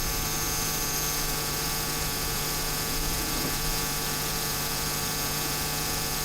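Steady electrical mains hum, a stack of unchanging tones over a faint hiss.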